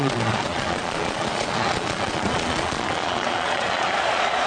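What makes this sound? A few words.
announcer and crowd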